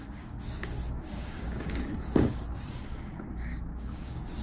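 Copic marker nib rubbing across Strathmore Bristol paper in repeated strokes, with one soft thump about halfway through.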